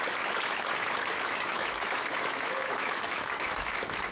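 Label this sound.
applause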